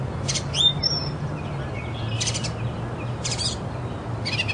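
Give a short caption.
Aseel chicks peeping: short high peeps, each falling in pitch, repeated irregularly with a few louder ones.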